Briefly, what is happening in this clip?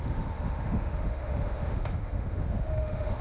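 BMW R1150GS's 1130 cc boxer twin engine running while riding, its note rising and falling with the throttle and dipping briefly a few times.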